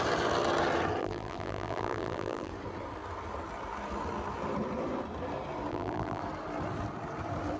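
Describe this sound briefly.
00 gauge model trains running on the layout's track: a small electric motor whirring with wheel rumble over the rails.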